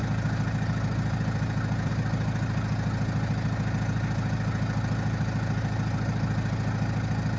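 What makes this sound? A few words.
car exhaust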